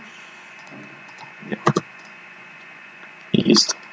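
Computer keyboard and mouse clicks: a couple of sharp clicks about two seconds in, then a short, louder cluster of clicks near the end.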